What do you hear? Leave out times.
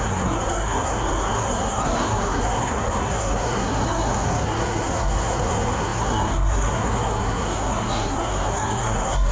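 Steady chorus of tropical insects such as crickets and cicadas, a continuous high-pitched drone at several pitches.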